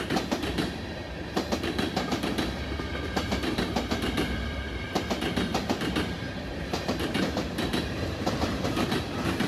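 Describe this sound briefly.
Freight train cars rolling past at a grade crossing: a continuous rumble of steel wheels on rail, with steady clicking and clatter as the wheels pass over the rail joints.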